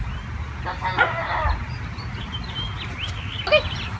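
A small dog gives short, high-pitched yips, once about a second in and again near the end, with small birds chirping in the background.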